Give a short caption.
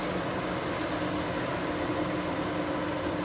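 Kubota DC-105X rice combine harvester running under load as it cuts and threshes standing rice.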